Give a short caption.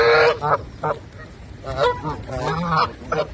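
Canada geese honking while they feed.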